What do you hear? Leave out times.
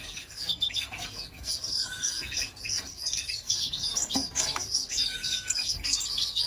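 Domestic canaries singing and chirping: fast high trills run almost throughout, with short whistled notes and wing flutters in the cage.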